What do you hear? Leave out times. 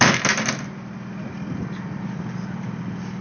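Tour boat's engine running steadily with a low hum.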